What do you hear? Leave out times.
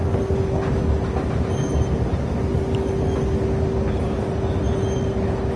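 Sydney Metro train running, a steady rumble with a constant hum.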